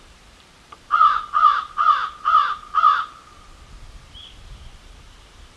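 Five harsh, loud calls in quick succession from a bird of the crow family, each call sliding down in pitch, starting about a second in.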